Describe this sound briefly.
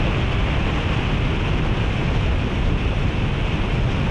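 Airflow rushing over the onboard camera of a radio-controlled glider in flight.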